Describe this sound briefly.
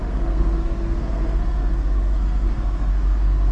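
A car rolling slowly through the Eurotunnel shuttle's carriages, heard as a steady low rumble with a constant hum.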